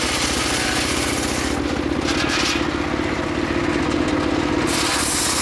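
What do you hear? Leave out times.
Homemade circular sawmill blade ripping lengthwise through a trembesi (rain tree) log: a loud, steady cutting noise over the running drive.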